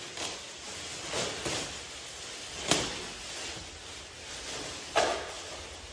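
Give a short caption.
Clear plastic wrapping film rustling as it is pulled off an upholstered armchair, with several sharper crinkles.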